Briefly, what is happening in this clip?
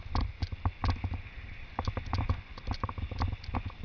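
Mountain bike descending a rough, wet, rocky trail: a continuous clatter of knocks and rattles from the bike and tyres over rock, over a low rumble.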